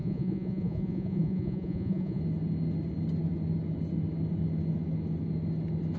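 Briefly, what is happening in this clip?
Steady low rumble inside a jet airliner's cabin as it rolls out on the runway just after landing, with its spoilers up. The engines and rolling wheels run together with a constant low hum, and a couple of faint clicks come through.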